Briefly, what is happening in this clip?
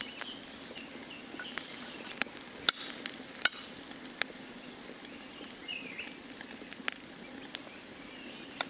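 Wood fire crackling under a wok.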